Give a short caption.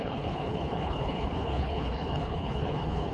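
Fuzhou Metro Line 4 Type B metro train running between stations, heard from inside the car: a steady rumble of wheels on rails under a constant high-pitched whine.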